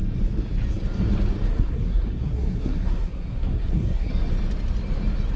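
Heard from inside the cab, a 2001 Jeep Cherokee's 4.0 straight-six runs steadily as it drives a sandy dirt trail: a continuous low engine rumble mixed with tyre and body noise. There is a brief knock or rattle near the end.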